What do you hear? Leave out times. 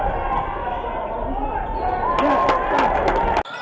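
Basketball game in a gym: many spectators' voices with a basketball bouncing on the wooden court and sharp knocks from play.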